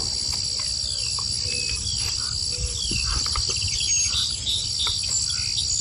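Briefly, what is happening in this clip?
Insects chirring in a steady, high-pitched, pulsing drone, with a low rumble underneath.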